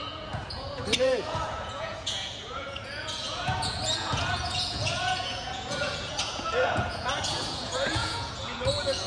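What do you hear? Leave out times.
Basketball game in a large gymnasium: a basketball bouncing on the hardwood floor and indistinct voices of players and spectators carrying through the hall.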